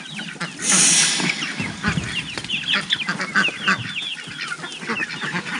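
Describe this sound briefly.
Farmyard poultry clucking and calling in a rapid, overlapping chatter.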